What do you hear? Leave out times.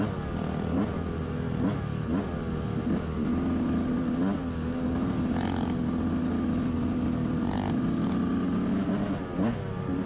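Dirt bike engine being ridden hard, its pitch rising and dropping again and again as it revs up and shifts gears.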